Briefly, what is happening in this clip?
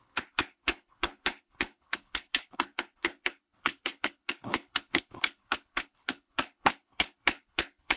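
Mallet blows on a punching tool driven into a leather strap on a work board.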